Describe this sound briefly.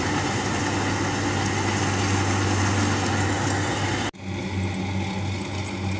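Kubota DC-70 combine harvester's diesel engine running steadily under load with a low hum as it drives into the rice and cuts.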